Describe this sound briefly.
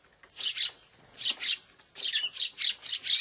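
A flock of Eurasian tree sparrows chirping, many short high chirps overlapping in busy bursts with brief lulls, as the birds squabble over seed at a feeder.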